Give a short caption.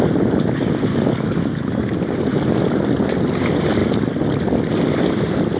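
Wind buffeting the phone's microphone, a steady loud rumble throughout.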